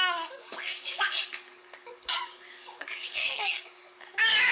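Baby laughing in fits: a high squeal falling in pitch at the start, short breathy giggles in between, and a loud burst of laughter near the end.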